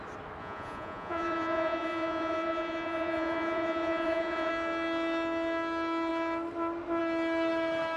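Renfe class 269 electric locomotive sounding its horn as it passes: one long blast starting about a second in, with a brief break just past the middle, its pitch dropping slightly near the end. Before the horn there is only the steady noise of the approaching train.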